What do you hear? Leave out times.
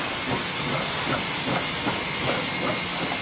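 Steam locomotive 5917, a Baldwin-built New South Wales 59 class 2-8-2, blowing off a loud, steady hiss of steam from its cylinder drain cocks.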